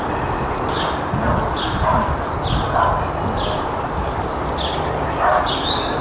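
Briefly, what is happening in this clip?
Wind blowing through a leafy tree, a steady rustling hiss with some low rumble.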